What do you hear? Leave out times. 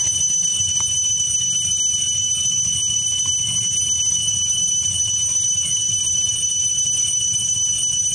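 Steady, high-pitched drone of a forest insect chorus, holding one pitch without a break, over a faint low rumble.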